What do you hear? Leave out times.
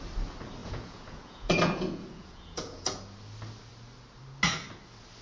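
Metal and glass altar vessels clinking and knocking as they are handled and set down. There are about five separate clinks.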